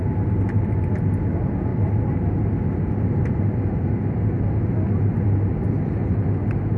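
Steady roar of an airliner's jet engines and rushing air heard inside the passenger cabin during the descent to landing, with a low hum and a faint steady tone.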